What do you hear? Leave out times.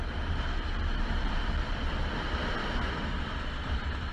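Sodi SR4 racing go-karts running on the track, a loud continuous engine noise, with a heavy uneven low rumble on the microphone.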